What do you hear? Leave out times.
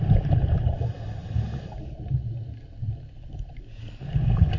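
Underwater sound through a submerged camera.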